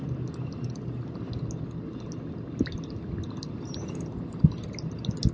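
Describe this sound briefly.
Water gurgling and sloshing around a kayak hull as it moves.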